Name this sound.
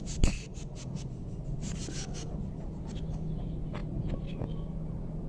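lighter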